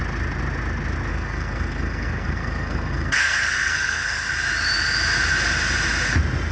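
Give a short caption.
A Scania CN113CLB city bus's engine idling steadily, heard inside the passenger cabin.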